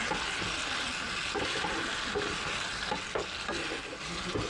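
Prawns sizzling in a masala gravy in a nonstick frying pan, stirred with a wooden spatula that knocks against the pan about eight times in sharp clacks.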